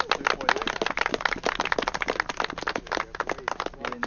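A small group clapping, a dense patter of hand claps that starts suddenly and thins out near the end.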